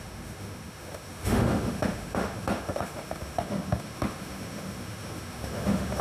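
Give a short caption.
Light clicks and taps of small plastic toy pieces being handled, in scattered clusters.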